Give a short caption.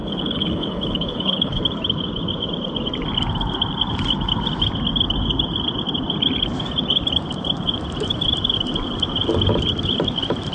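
Insects chirring in a steady, high-pitched chorus, with the low whir of a baitcasting reel being wound in and a few faint clicks.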